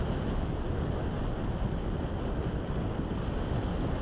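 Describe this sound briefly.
Airflow rushing over the microphone of a camera mounted on a radio-controlled glider in flight.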